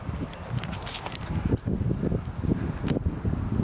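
Wind rumbling on a handheld camera's microphone, with a few short knocks and clicks from the camera being carried.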